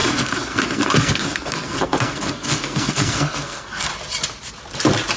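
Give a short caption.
Plastic bag wrapped around a subwoofer crinkling and cardboard box flaps rustling as hands open the box and reach inside.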